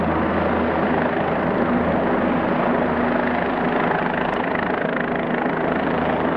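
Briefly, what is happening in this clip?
Helicopter flying with a rescue load on a long line, its rotor and turbine engine running steadily.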